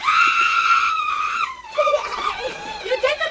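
A shrill, high-pitched scream held steady for about a second and a half, followed by voices and laughter.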